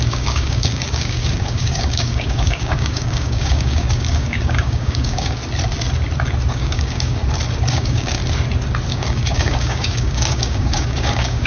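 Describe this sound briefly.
English cocker spaniel gnawing kernels off a corn cob held in a hand: faint, irregular crunching and clicking of teeth on the cob, over a low steady hum.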